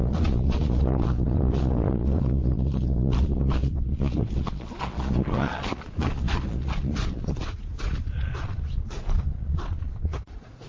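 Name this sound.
footsteps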